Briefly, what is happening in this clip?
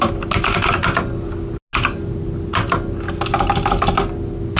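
Typing on a computer keyboard: bursts of rapid keystrokes separated by short pauses, over a faint steady hum.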